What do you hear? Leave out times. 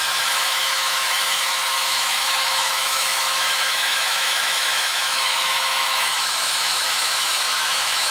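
Handheld blow dryer on its cool setting, running steadily with a steady motor whine under the rushing air, blowing acrylic paint across a canvas.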